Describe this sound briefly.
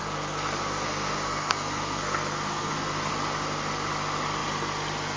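Aquarium pump and aeration running steadily: a low hum under a constant hiss of water and fine bubbles.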